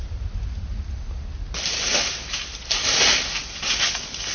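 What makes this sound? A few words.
footsteps in grass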